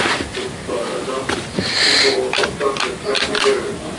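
Handling noise on a phone lying by the bed: rustling and a run of sharp clicks in the second half, the loudest one just before the end, with a brief voice at the start.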